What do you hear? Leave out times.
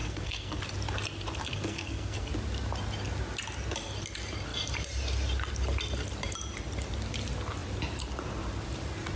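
Close-miked eating sounds: wet chewing and mouth sounds from a mouthful of pork bone soup and rice, with metal spoon clicks against ceramic bowls.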